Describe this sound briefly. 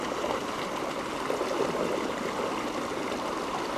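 A small mountain stream running over a rocky riffle: a steady rush and babble of water.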